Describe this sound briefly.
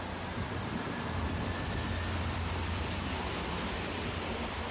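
Wind buffeting the microphone.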